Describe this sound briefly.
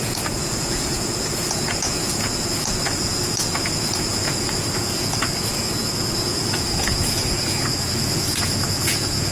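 Scattered light clicks and ticks as a Chain Monkey chain tensioner's threaded knob is turned by hand, snugging it up against a motorcycle drive chain, over a steady high-pitched background whine.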